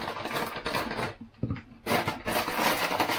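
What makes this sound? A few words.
plastic bag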